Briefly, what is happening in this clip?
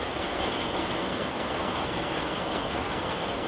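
Large circular head saw of a steam-powered sawmill spinning with steady mechanical running noise.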